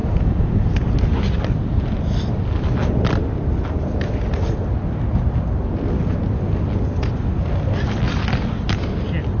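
Inline skate wheels rolling and clicking on concrete, over a steady rumble of wind on the microphone, with sharp knocks about eight and a half seconds in and near the end.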